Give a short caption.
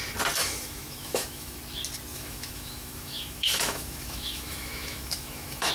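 A few light clicks and knocks as a PBR drum brake wheel cylinder is handled and its dust caps are worked off with fingers and a thin pick.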